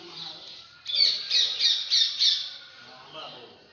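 A bird squawking: a quick run of five harsh, high calls starting about a second in and lasting about a second and a half.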